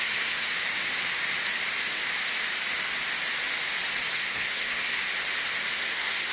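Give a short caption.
Heavy rain pouring steadily onto tree foliage and the ground, a dense even hiss.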